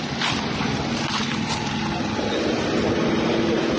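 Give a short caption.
On-site handheld recording.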